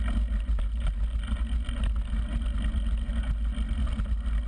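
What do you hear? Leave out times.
Mountain bike riding fast down a gravel forest trail: a loud, steady wind rumble on the microphone, with tyre noise and frequent small knocks and rattles from the bike going over stones and roots.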